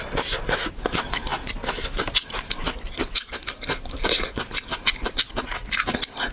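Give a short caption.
Close-miked chewing and mouth sounds of someone eating chili-coated strips of food: a dense, irregular run of wet clicks and crunches.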